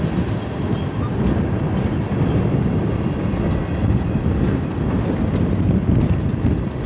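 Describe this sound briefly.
Tank cars of a BNSF manifest freight train rolling past at close range: a steady, mostly low noise of steel wheels running on the rails.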